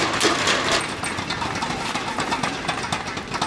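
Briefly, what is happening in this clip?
Hands slapping in high-fives and claps among a small group, with voices in the background.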